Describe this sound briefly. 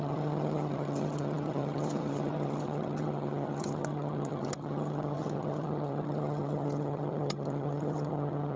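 A steady mechanical hum at one unchanging low pitch over an even rushing noise, with faint scattered clicks.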